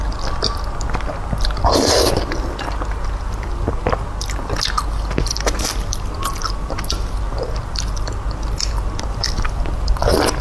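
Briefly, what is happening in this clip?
Close-miked eating of youmian kaolaolao, soft honeycomb oat-flour rolls in spicy soup.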